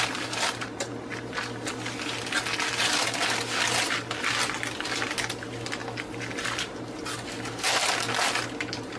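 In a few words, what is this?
plastic sheet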